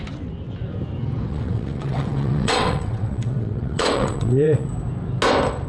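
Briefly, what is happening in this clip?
Sledgehammer blows on steel wedges driven into a log to split it.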